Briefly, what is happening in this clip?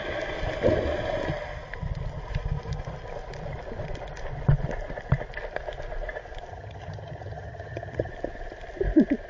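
Muffled underwater sound: water moving and gurgling.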